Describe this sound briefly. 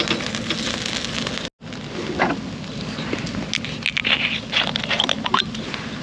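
Meat skewers sizzling on a wire grill over glowing charcoal: a dense, steady crackle.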